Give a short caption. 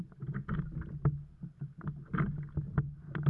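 Water sloshing and slapping against a Hobie kayak's hull, with many short knocks and clatter from gear being handled on board, over a steady low hum.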